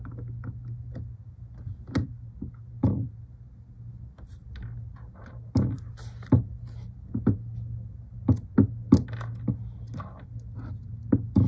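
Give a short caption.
A plastic screen-protector alignment tray being set over a phone and pressed down. Irregular light clicks and taps of plastic are heard.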